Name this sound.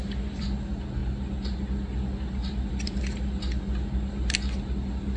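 toy car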